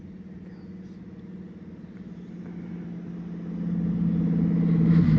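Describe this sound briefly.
A classic BMW E28 5 Series saloon driving past and accelerating.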